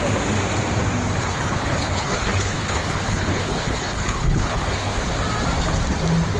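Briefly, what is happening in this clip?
Steady rush and slosh of lazy-river water moving close to the microphone, an even, unbroken wash of noise, with some wind on the microphone.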